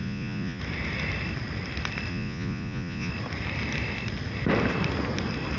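Bonfire of dry brush and branches burning, with a low rumble and scattered faint crackles. About four seconds in, one sharp, loud bang stands out above the fire.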